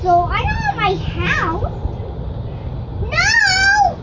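A toddler's high, squeaky voice babbling into a toy phone in pretend talk, without clear words: a few short sounds that bend up and down in the first two seconds, then a longer, louder high call that rises and falls near the end.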